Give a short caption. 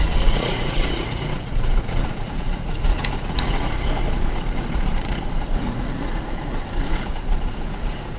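Dirt bike engines running faintly.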